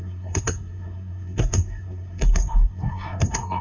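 Computer mouse clicks in quick press-and-release pairs, about one pair a second, as segments are selected for trimming in AutoCAD. A steady low hum runs underneath.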